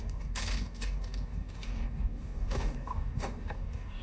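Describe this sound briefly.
A steady low rumble with scattered short clicks and rustles of an angler handling his rod and gear on the rocky bank.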